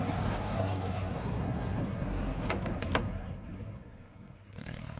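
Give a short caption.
Mahindra 575 DI tractor's four-cylinder diesel engine running steadily.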